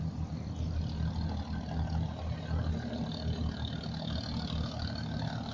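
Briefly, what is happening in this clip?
A steady, low engine rumble.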